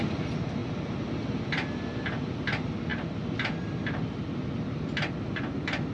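Sharp clicks, about a dozen, mostly in quick pairs, from a Kenworth semi truck's starter as the key is tried and the diesel does not crank: a dead spot in the starter. A steady low rumble runs underneath.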